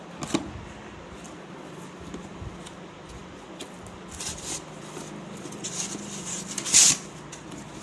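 Cardboard packaging being handled and opened: scattered rustles and scrapes of cardboard, busier in the second half, with one loud rustle about six and a half seconds in. A steady low hum runs underneath.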